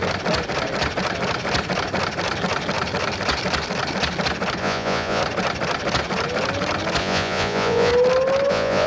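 Old hit-and-miss stationary engine running, giving a rapid series of sharp pops and clicks. In the second half a separate whine rises slowly in pitch.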